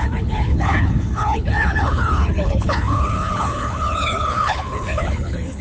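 High-pitched female voices singing and wailing, one note held for nearly two seconds from about three seconds in, over the steady low rumble of a moving car's cabin.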